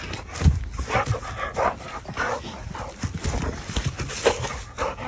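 American Staffordshire terrier playing rough in the grass: quick, uneven huffs of breath and scuffling, with a thump about half a second in.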